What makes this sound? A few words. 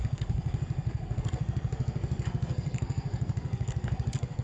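engine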